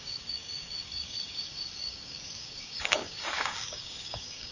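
An insect calling at night: a faint, high, steady pulsing trill of about five pulses a second, with a brief rustle about three seconds in.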